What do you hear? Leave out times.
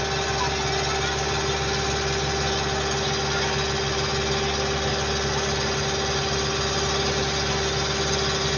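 Boat engine running steadily while the boat cruises, an even mechanical drone with a constant pitch throughout.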